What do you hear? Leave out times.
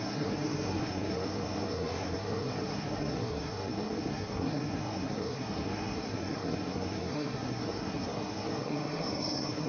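MTR M-Train running in a tunnel: steady traction motor whine over wheel and track rumble.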